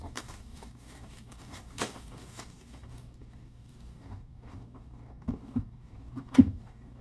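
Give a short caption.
Plastic shrink wrap tearing and crinkling as a box of trading cards is opened, with scattered sharp cardboard clicks and taps.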